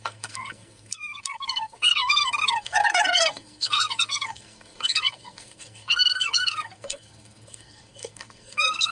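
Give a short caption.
Knife chopping onions and green chillies on a wooden cutting board.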